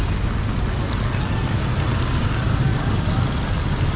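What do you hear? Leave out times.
Steady street noise: a continuous low rumble of passing traffic.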